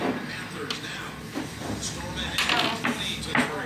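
A few sharp wooden knocks, the loudest about three and a half seconds in, as a furniture panel is pressed onto its wooden dowels and pops into place, with faint voices behind.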